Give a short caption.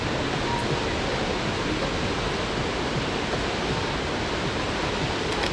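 Steady rushing outdoor ambience with no single clear source.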